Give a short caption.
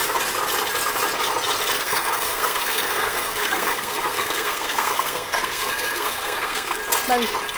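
Loose coins clattering and clinking in a Coinstar coin-counting machine's tray as they are poured in and pushed into the slot. The jingling rattle is continuous.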